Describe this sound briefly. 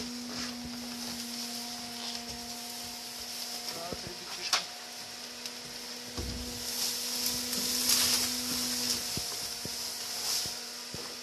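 A steady mechanical hum with overtones runs throughout.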